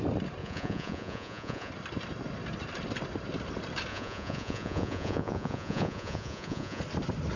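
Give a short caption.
Narrow-gauge steam locomotive and its coaches running past, with a scatter of sharp clicks from the wheels on the track as the coaches go by.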